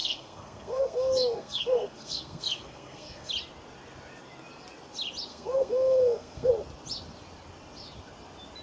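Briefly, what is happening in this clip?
Birds chirping.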